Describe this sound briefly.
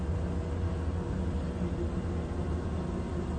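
Rice-cake mill machinery running with a loud, steady low hum.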